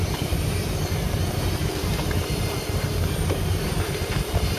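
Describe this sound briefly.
Fishing boat's engine running steadily under a dense, fluttering low rumble of wind on the microphone.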